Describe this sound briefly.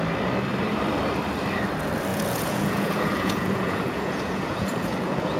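Steady outdoor ambience: a low hum of passing road traffic over a steady hiss of river water rushing through the rapids below.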